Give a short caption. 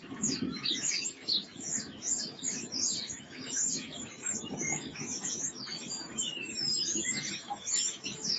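A flock of small songbirds chirping.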